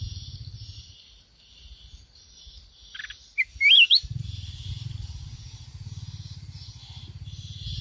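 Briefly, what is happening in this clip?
Red-whiskered bulbul singing.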